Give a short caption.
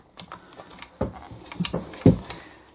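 Irregular small clicks and knocks of hands handling wires and plastic parts inside a hobby RC model truck's chassis.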